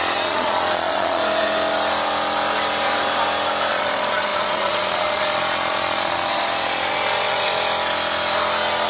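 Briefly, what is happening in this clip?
Toyota Innova engine running steadily during a carbon-cleaner decarbonizing treatment, a dense droning hum with a whine on top, its pitch drifting slightly a couple of times.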